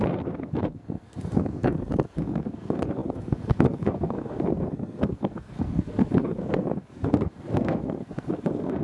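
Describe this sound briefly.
Wind buffeting the microphone in rough, irregular gusts.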